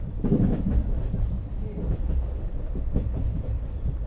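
Kanchanjunga Express passenger coach running along the track: a steady low rumble of wheels on rails with a few sharp clacks.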